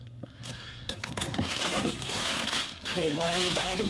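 Clear plastic packaging bag crinkling and rustling as it is handled, with a few sharp clicks.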